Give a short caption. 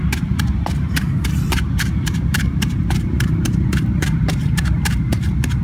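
Wooden pestle pounding in a small coconut-shell bowl.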